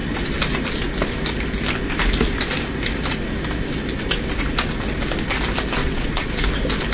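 Sealed foil Yu-Gi-Oh Lightning Overdrive booster packs crinkling and rustling against one another as a stack of them is shuffled by hand, a dense run of quick, irregular crackles.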